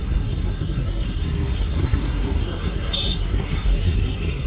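Road noise inside a moving car's cabin: a steady low rumble of engine and tyres, with a brief high-pitched tone about three seconds in.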